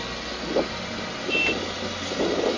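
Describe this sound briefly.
Rail snowplough draisine running along the track, its engine working as its plough blade pushes through deep snow.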